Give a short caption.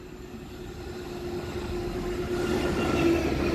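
Freightliner Class 66 diesel locomotive passing at speed.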